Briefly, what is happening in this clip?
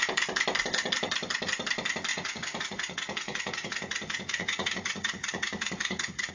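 Clockwork motor of a wind-up tin toy frog running as it hops, a rapid, even clicking that starts a moment in.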